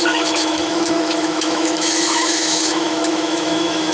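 Battery-powered surgical drill backing fixation pins out of a plastic saw-bone femur, running in three short spells over a steady hum.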